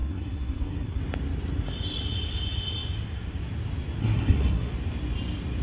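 Steady low outdoor rumble, with a brief high-pitched tone lasting about a second, about one and a half seconds in.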